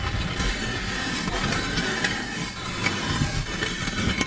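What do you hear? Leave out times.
Plastic dustpan scraping and scooping thick loose dirt and grit off a tractor cab floor: a gritty rasping full of small clicks.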